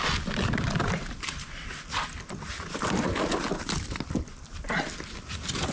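Dry twigs and branches crackling and rustling, with clothing and shoes scraping on rock, as a person climbs down a steep boulder face. Irregular short scrapes and snaps come and go throughout.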